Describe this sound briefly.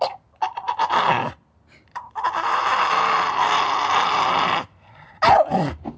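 Staffordshire Bull Terrier "talking": a run of short vocal calls.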